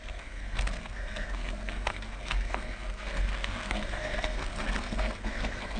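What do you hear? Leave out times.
Mountain bike rolling downhill over loose stony gravel: tyres crunching on stones, the bike and its camera mount rattling, with many small clicks and knocks over a steady low rumble.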